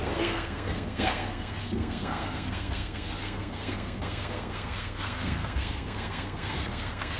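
Chalkboard duster being rubbed back and forth over a blackboard to wipe off chalk writing: a quick, even run of short scrubbing strokes, several a second.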